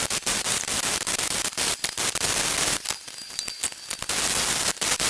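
Arc welding on steel exhaust tubing: a crackling hiss in short runs broken by brief pauses, with a longer pause a little after two and a half seconds in before the welding picks up again.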